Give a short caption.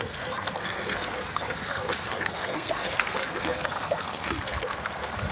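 Floodwater flowing: a steady wash of running water with fine trickling.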